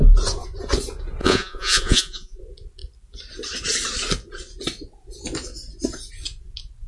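Two hardcover books handled and turned over in the hands: a few taps and knocks of the covers, the loudest about one and a half seconds in, then a short rustle and scattered small clicks.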